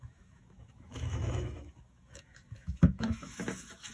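Hands handling card stock on a craft mat: a soft rub of paper sliding about a second in, then a few light clicks and taps near the end.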